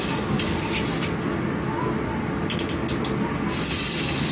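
Small toy excavator's plastic gear mechanism ratcheting and clicking in short runs, with a denser high rush of noise over the last second and a half.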